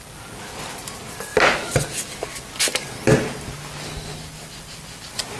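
A few light, sharp taps and clicks of a small hand tool and hands working at a tabletop, the loudest a little under one and a half seconds in and two more around the middle.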